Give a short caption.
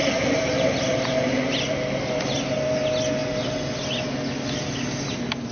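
Kunray 3000 W, 72 V brushless motor of an electric go-kart whining as it pulls away in its low speed setting.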